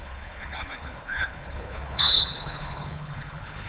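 Referee's whistle blown once, a short, high, steady blast a little after two seconds in, over faint distant shouts from the pitch.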